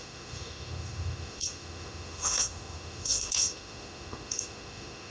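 Handling noise from a spinning rod and reel: a single sharp click about one and a half seconds in, then two short scraping swishes a second apart, the second the loudest, and a faint one near the end, over a faint steady hiss.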